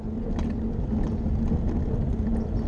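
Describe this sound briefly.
Riding noise picked up by a bicycle-mounted camera: a steady, heavy low rumble of wind and road vibration, with frequent small rattles and clicks as the bike rolls over brick paving.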